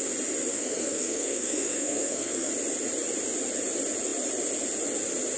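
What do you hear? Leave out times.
Mountain waterfall cascading over rocks: a steady, unbroken rush of water with a constant high hiss above it.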